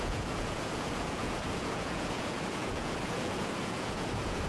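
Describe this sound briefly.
Ocean surf breaking on a beach: a steady, even rush of noise.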